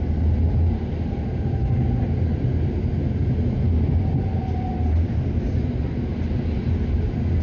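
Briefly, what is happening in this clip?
Interior running noise of a WKD EN97 electric multiple unit under way: a steady low rumble of the wheels and running gear.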